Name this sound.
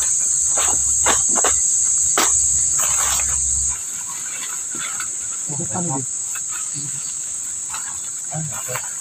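insects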